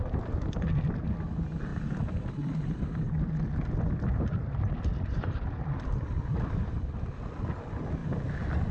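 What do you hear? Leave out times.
Mountain bike riding fast down a dirt singletrack: wind buffeting the microphone over the rush and rattle of the tyres and bike, with a low buzz that comes and goes.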